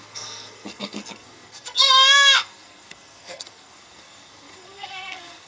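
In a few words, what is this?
goat kid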